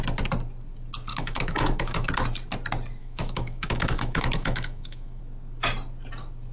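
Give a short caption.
Computer keyboard typing in quick bursts, with single clicks scattered between the bursts, over a low steady hum.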